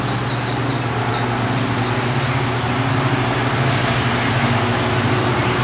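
Steady low hum over an even background hiss, with a few faint, short high chirps in the first two seconds.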